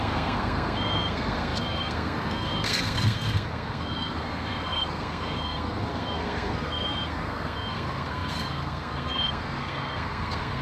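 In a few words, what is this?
reversing alarm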